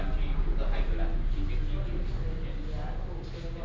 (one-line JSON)
{"title": "天公壇, Hsinchu City - Walking in the temple", "date": "2017-09-15 06:24:00", "description": "Walking in the temple, Binaural recordings, Sony PCM D100+ Soundman OKM II", "latitude": "24.80", "longitude": "120.96", "altitude": "24", "timezone": "Asia/Taipei"}